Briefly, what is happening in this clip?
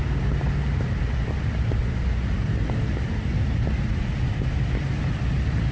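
Steady road traffic on a rain-wet street: the tyre noise of passing cars.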